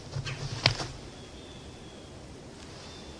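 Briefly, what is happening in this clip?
A few short clicks and knocks from the Ruger LCP II .22 pistol being handled as it is readied to fire, with one sharp click.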